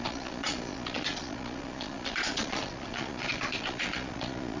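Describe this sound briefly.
Typing on a computer keyboard: keys clicking singly and in quick clusters, with pauses between, over a steady low hum.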